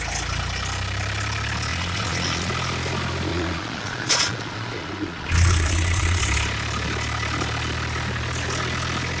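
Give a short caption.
Eicher 380 tractor's diesel engine running steadily as it drives along a road, a low drone heard from the seat.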